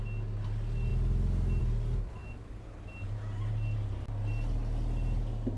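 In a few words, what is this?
bulldozer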